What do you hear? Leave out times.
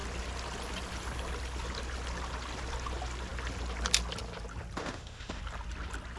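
Water lapping and trickling against the hull of a Hobie Pro Angler 14 kayak under a steady low rumble.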